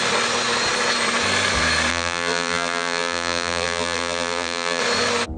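Single-serve blender running at a steady pitch, its cup pressed down onto the motor base, blending a lime and ice for a margarita. It cuts off abruptly near the end.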